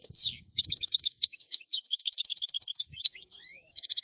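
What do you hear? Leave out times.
European goldfinch singing.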